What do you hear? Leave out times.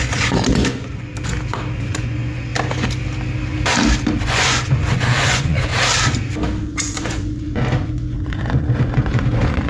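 Old silicone sealant being cut and scraped away from around the base of a ceramic toilet pan: irregular rubbing and scraping with occasional knocks, over a steady low hum.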